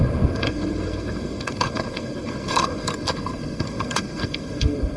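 Inside a car: a low rumble that fades in the first second, then a few scattered sharp clicks and small rattles as things on the dashboard are handled, with the loudest click about four seconds in.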